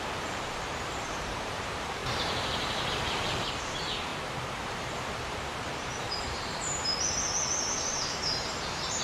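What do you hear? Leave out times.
Steady rush of the river flowing.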